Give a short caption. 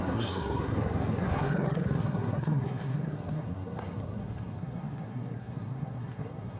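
A motor vehicle passing on the road.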